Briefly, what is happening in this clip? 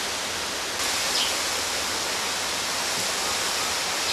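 Steady hissing outdoor bush ambience with short, faint high chirps now and then.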